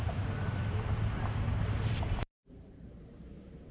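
Steady rushing noise with a low rumble outdoors, cutting off suddenly about two and a half seconds in. Quiet indoor room tone follows.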